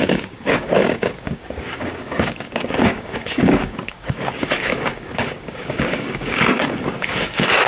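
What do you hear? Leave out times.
Scissors snipping through packing tape on a cardboard box, in irregular sharp cuts and rustles.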